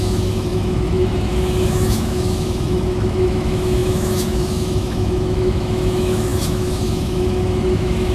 Hautevesnes, France - Wind turbine
The wind turbines are often near the motorways. It's not easy to record. Here in the Aisne area fields, it was a very good place to listen to the wind, as it's noiseless. So, here is a wind turbine during a quiet sunday morning.